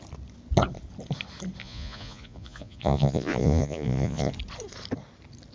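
Pug chewing and gnawing on a ball toy, with a sharp click about a second in and a louder stretch of chewing from about three seconds in.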